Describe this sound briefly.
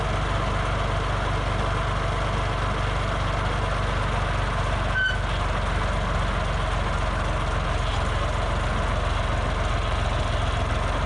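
John Deere 2240 tractor's three-cylinder diesel idling steadily.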